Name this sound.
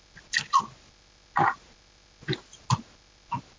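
chewing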